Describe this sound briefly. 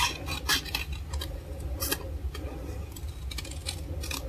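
Scissors snipping around a stamped piece of white cardstock: a string of faint, irregular snips.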